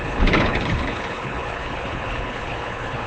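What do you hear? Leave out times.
A fishing boat's engine running steadily, a hum of many fixed tones, with a few short knocks and clatters of gear on deck.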